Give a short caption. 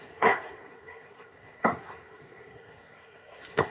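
Large kitchen knife chopping grilled squid on a wooden cutting board: about six separate chops at irregular spacing, each a sharp knock of the blade striking the wood.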